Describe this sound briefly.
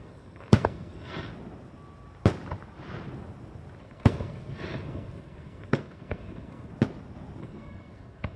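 Aerial fireworks shells bursting.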